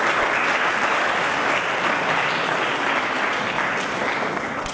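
An audience of many people applauding, a steady clatter of clapping hands that starts to die away near the end.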